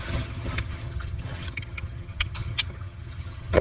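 Pickup truck engine idling, a steady low rumble heard from inside the cab with the window open. A few light clicks come a little past halfway, and a louder thump near the end.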